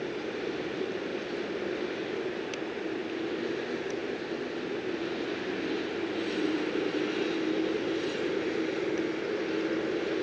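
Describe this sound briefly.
Steady rumble of road traffic, with trucks passing.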